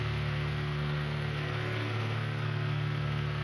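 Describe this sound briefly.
The Cessna 310's twin six-cylinder piston engines and propellers run steadily with a loud drone.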